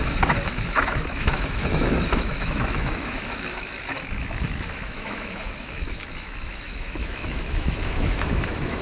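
Radon Swoop enduro mountain bike riding fast downhill on a dirt trail: tyres rolling over dirt and roots, with the bike rattling and knocking over bumps and wind rumbling on the microphone. It gets quieter about three seconds in as the bike rolls out onto a smoother gravel road.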